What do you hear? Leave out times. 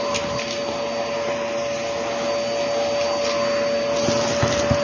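Vacuum cleaner running with a steady whine and rush of suction.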